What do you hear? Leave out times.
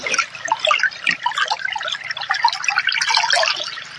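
Canal water trickling and lapping right against a phone held at the water's surface, with small drips and gurgles.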